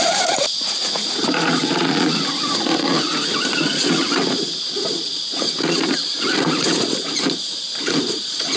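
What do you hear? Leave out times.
Modified Axial SCX10 scale RC rock crawler on 2.2 Swamper tyres creeping over loose riverbed rocks: irregular clicks, knocks and crunches of tyres and stones.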